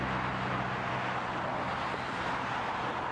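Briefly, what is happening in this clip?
Steady road traffic: the continuous tyre roar of lorries and cars passing.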